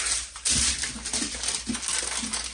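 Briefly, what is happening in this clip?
Strands of small plastic zip bags holding diamond painting drills crinkling and rustling as they are handled, with irregular bursts and small clicks.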